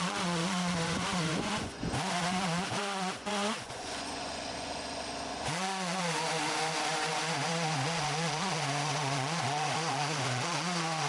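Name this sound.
chainsaw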